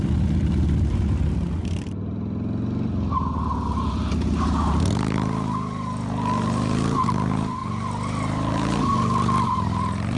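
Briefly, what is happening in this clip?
Harley-Davidson V-twin motorcycle engines revving hard across several cut-together stunt clips.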